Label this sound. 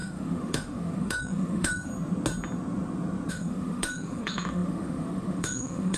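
hammer on anvil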